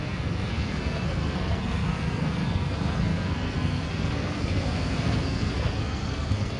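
Steady road traffic noise, an even rumble of passing vehicles with no single event standing out.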